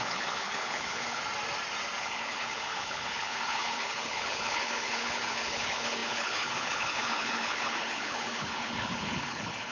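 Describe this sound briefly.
1:8 scale radio-controlled MB trac 1800 intercooler model tractor driving, a steady mechanical running sound made of several held tones.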